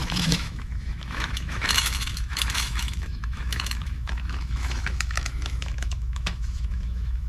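Rustling and crinkling with many scattered clicks over a steady low hum.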